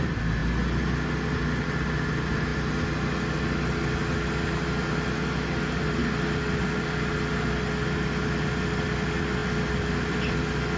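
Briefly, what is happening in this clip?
Allis-Chalmers D19 tractor's six-cylinder engine running steadily while the loader tractor is driven slowly.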